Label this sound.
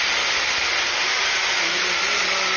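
hammer drill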